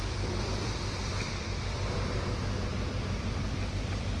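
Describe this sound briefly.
Rushing water of a cargo ship's wake and wind buffeting the microphone, steady throughout, over a low constant hum of the ship's engine.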